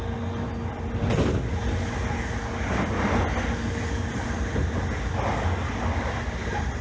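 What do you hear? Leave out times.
Inside a JR East E531 series electric commuter train.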